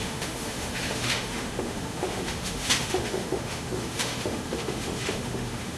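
Dry-erase marker writing on a whiteboard: a scatter of short scratchy strokes and small squeaks over faint room tone, the loudest stroke about two and a half seconds in.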